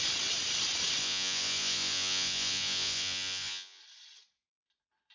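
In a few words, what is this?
impact wrench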